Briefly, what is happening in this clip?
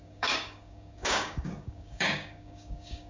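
Kitchen knife slicing through a cucumber onto a wooden cutting board.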